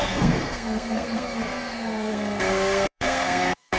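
McLaren Formula One car's Mercedes turbocharged V6 engine heard on-board, running with a steady note that steps to a new pitch about two and a half seconds in. The sound cuts out twice for a moment near the end.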